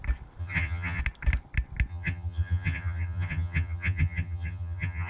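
Bicycle rattling and clattering over a bumpy dirt track: irregular sharp clicks and knocks, several a second.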